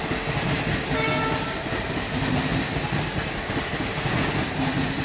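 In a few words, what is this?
train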